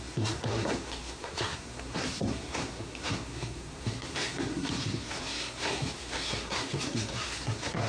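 Mostly near silence, with scattered faint taps and soft handling sounds from hands working slime and squeezing a glue tube on a tabletop; a small cluster of them near the end.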